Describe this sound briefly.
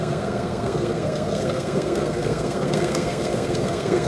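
Cosori glass electric kettle heating water: a steady low rumble as the water nears the boil.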